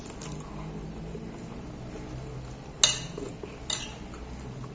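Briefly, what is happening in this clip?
A metal fork clicking against a plate of salad and beans.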